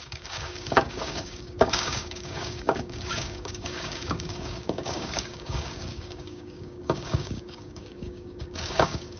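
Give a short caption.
Raw broccoli florets being tossed by hand on a foil-lined baking tray.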